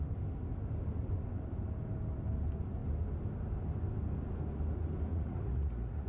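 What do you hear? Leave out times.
Steady low rumble of road and tyre noise heard inside the cabin of a moving Waymo Jaguar I-PACE. It is an electric car, so there is no engine sound.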